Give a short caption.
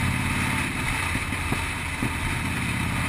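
Cruiser motorcycle engine running on the move, its pitch shifting up and down with the throttle, under a steady rush of wind.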